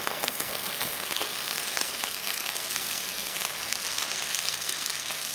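Homemade magnesium pencil flare burning with a steady hiss and scattered faint crackles. The burn is slow and uneven, which its maker puts down to damp composition.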